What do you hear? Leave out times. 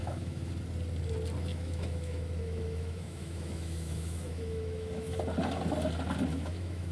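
Komatsu hydraulic excavator running steadily, its diesel hum under a hydraulic whine that sags in pitch now and then as the arm and bucket take load.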